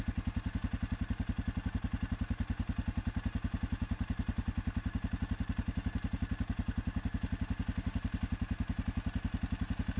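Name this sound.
ATV engine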